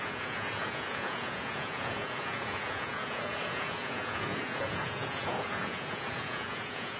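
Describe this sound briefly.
Steady hiss of rain falling on a wet steel barge deck, with a few faint knocks of cobblestones shifting on the pile.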